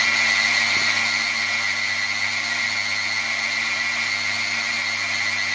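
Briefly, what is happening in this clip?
Maxnc-10 benchtop CNC mill with its upgraded spindle motor running and an end mill cutting nylon: a steady machine whine.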